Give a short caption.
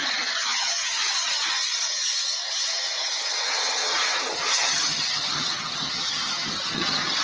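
Jet engine of an F-16-style jet flying low passes overhead: a steady hissing whine with a faint high tone, its pitch sweeping up and down each time the jet comes and goes.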